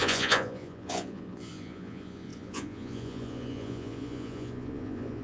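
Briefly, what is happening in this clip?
Diesel engine of a JCB telehandler running under load as it lifts and carries a heavy log slung in chains.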